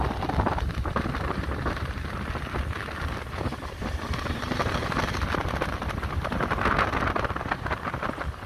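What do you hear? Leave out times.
Wind rushing and buffeting on the microphone of a moving Honda CB1300 motorcycle, with the bike's engine and tyre noise underneath.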